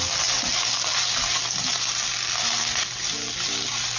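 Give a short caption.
Pork belly, cabbage, carrot, onion and konjac rice-cake pieces sizzling in hot oil in a frying pan, with a steady crackle while a silicone spatula stirs and tosses them, scraping the pan.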